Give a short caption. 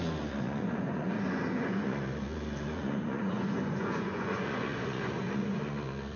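Steady noise of a moving vehicle.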